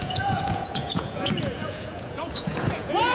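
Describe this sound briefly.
Live basketball game sound: a ball dribbling on a hardwood court under a steady mix of crowd voices and shouts.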